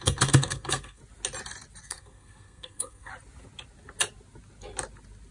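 Small metallic clicks and rattles of lock picks and a tension wrench against a night latch's pin-tumbler cylinder. There is a quick flurry of clicks at the start, another about one and a half seconds in, then a few scattered ticks.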